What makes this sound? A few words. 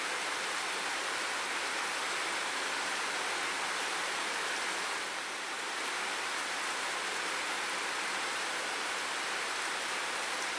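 rain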